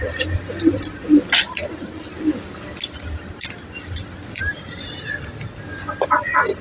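Scattered sharp pops and crackles from the wood fire under an aluminium karahi of water. About five and a half seconds in comes a quick run of small clinks as steel tongs work in the pan.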